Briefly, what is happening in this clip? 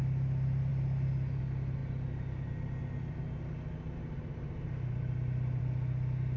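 Ford OBS pickup's engine droning steadily inside the cab while cruising on the highway.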